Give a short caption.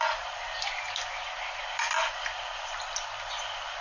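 Salt sprinkled over raw chicken drumsticks in an enamel roasting tray gives a faint patter of small ticks.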